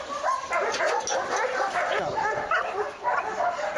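German Shepherd dog giving rapid, high-pitched yelps and whining barks, several a second and without pause: an excited dog.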